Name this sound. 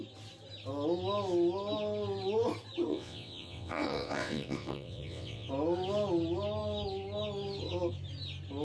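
clucking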